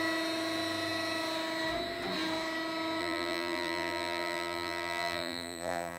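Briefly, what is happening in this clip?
CNC press brake's motor whining.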